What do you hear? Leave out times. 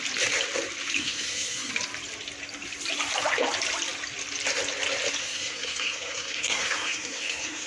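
Water splashing and churning as a dense crowd of young magur (walking catfish) thrash at the surface of a hatchery tank, feeding, with many small irregular splashes. A faint steady hum runs underneath.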